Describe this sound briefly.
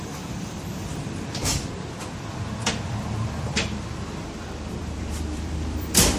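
Connecting doors between passenger train carriages being opened and shut: a handful of sharp latch clicks and knocks.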